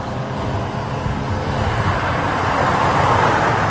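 1989 Dodge Dakota Shelby pickup's V8 driving by, a steady low engine rumble with tyre and road noise that grows louder to about three seconds in, then eases off.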